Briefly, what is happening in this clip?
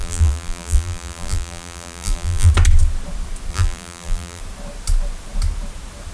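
Irregular clicking of a computer mouse and keyboard during editing work, over soft low thumps.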